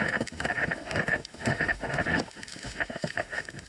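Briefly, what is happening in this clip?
Irregular scuffing, crunching and rustling of snow and ski clothing right against the camera's microphone as a skier sitting in deep powder moves about.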